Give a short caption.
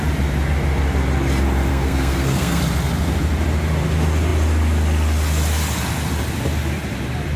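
Diesel railcar train pulling out of the station past the platform, its engines running under power with a steady low drone.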